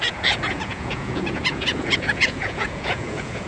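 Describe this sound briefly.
A flock of gulls calling.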